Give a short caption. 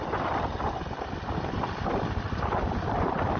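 Kubota M6040SU tractor's four-cylinder diesel engine running steadily under load while pulling a disc plough through the soil, with swells of wind noise on the microphone.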